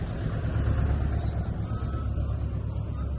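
Street traffic: steady low engine rumble of motor vehicles passing on the road, swelling and easing slightly.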